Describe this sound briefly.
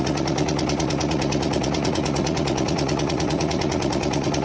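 Boat engine running steadily with a fast, even pulsing beat.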